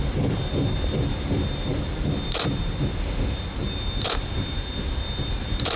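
Distant steam locomotive at rest, a low uneven rumble with a thin steady high tone, broken by sharp clicks: one about two and a half seconds in, another about four seconds in, and a quick run of three near the end.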